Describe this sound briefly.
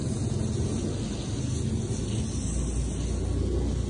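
Water spraying from a hose watering wand onto potted succulents and their gravel topping.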